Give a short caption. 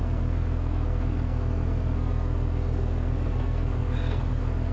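A heavy engine idling steadily throughout.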